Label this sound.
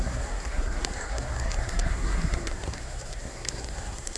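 wind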